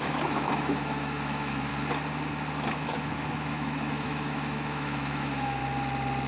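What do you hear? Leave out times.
Diesel engine of a JCB 3DX backhoe loader running at a steady speed while the backhoe digs and loads mud, with a few short knocks and clanks from the working arm and bucket.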